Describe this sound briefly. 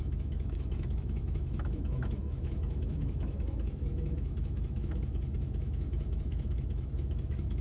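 An old Ford pickup's engine idling steadily, heard from inside the cab with the hood up.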